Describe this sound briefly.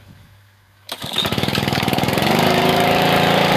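Small gasoline engine of a pressure washer being started.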